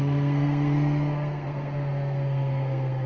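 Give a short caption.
BMW S1000XR's inline-four engine pulling in sixth gear at low revs, running smoothly. Its note climbs slowly and falls away several times as the throttle opens and closes, over a steady hiss of wind and tyres.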